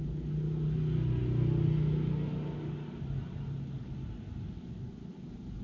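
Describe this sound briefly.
A vehicle passing out of sight.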